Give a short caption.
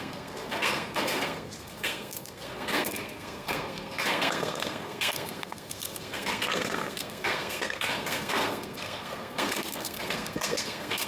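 Garlic cloves and cut vegetables being dropped and set by hand into a stainless steel mixing bowl: irregular light knocks and clinks against the metal.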